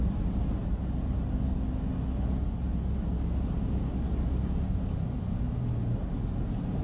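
Steady low rumble of a car driving at highway speed, heard from inside the cabin: tyre, road and engine noise.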